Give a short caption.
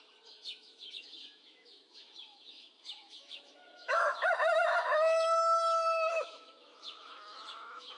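A flock of chickens.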